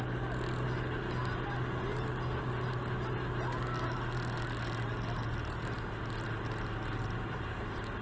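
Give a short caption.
Road noise inside a moving car, picked up by a dashcam: tyre and road rumble under a low steady engine drone.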